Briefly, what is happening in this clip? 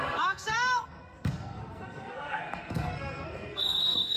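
A basketball being dribbled and bounced on a hardwood gym floor while players and spectators call out, all echoing in a large gym.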